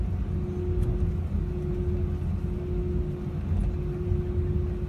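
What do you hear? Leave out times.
Airbus A320ceo cabin noise while taxiing: a steady low rumble from the engines at idle and the aircraft rolling on its wheels, with a constant hum running through it.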